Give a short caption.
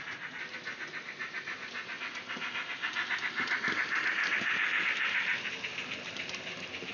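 Dapol 61XX Large Prairie model steam locomotive running with a DCC sound decoder, playing a rhythmic steam-exhaust chuff through its small speaker, along with the clatter of model coach wheels on the track.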